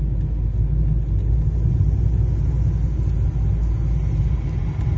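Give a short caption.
Steady road and engine rumble heard inside the cabin of a moving car.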